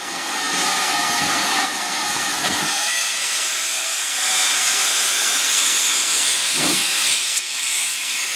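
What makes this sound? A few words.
steam locomotive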